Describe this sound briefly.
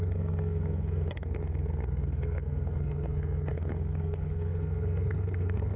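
Yamaha Vmax 1700's V4 engine running under way, heard from on board the moving motorcycle as a loud, steady low drone. The pitch rises and falls gently with the throttle, and the engine eases off briefly a few times.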